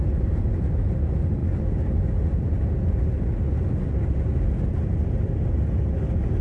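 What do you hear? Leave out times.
Jet airliner cabin noise while the plane rolls on the ground: a steady low rumble with a faint steady hum running through it.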